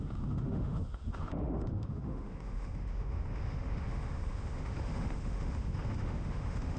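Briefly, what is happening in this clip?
Steady loud wind rumble on a GoPro microphone as a mountain bike descends fast over a rocky, gravelly trail, mixed with tyre noise on loose stones and bike rattle.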